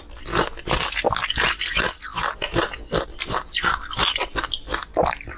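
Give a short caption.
Hard ice being bitten and chewed close to the microphones.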